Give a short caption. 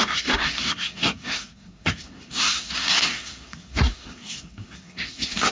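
A hoe chopping into grassy soil and tearing up turf, with roots ripping and dirt scraping in quick clusters of strokes, and one sharp, louder strike late on.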